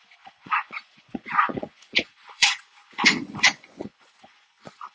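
An animal snuffling in short, quick breaths, the loudest few about two to four seconds in.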